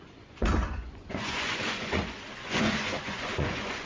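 Handling noise from a trainer and its shoebox: a sharp knock about half a second in, then a few seconds of rustling with light knocks, as the box contents are gone through.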